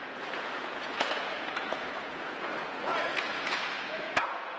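Ice hockey game sounds: a steady hum of crowd and rink noise with scattered voices, broken by several sharp cracks and knocks, the loudest about four and a half seconds in.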